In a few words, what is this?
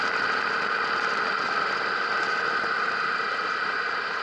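motorcycle engine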